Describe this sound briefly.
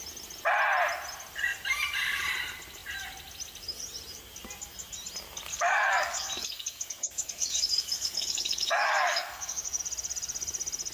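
Red muntjac barking.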